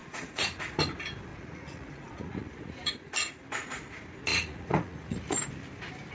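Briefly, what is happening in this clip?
Metal parts clinking and knocking as a bearing and pulley are fitted onto a shaft.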